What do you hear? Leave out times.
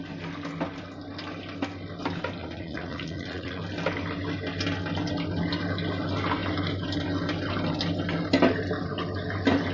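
Tap water running steadily into a plastic colander of cut tomatoes in a sink while hands rub and turn the pieces, with a few light knocks and a steady low hum underneath.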